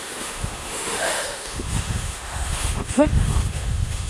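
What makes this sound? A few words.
grass rustling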